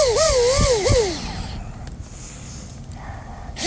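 Whine of an RC catamaran's 2948-size brushless motor drive run out of the water, props spinning in the air. Several quick throttle blips rise and fall in pitch, then it winds down. After a pause it climbs back to a steady high whine near the end. Smooth sounding: the drive is running well.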